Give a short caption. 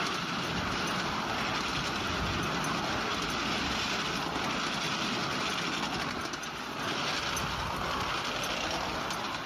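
A 5-inch gauge live steam locomotive running along the track, heard from just behind its cab: a steady, loud hiss and rush.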